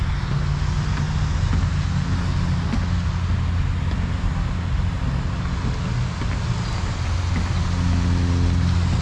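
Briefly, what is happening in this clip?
Steady hum of road traffic.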